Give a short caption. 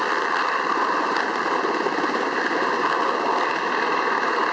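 UH-60 Black Hawk helicopter hovering low and climbing away.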